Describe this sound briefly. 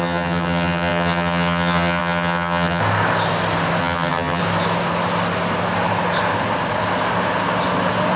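Diesel locomotive engine running with a steady low hum.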